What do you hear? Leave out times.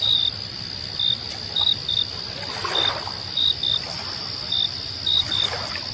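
Night insect chorus.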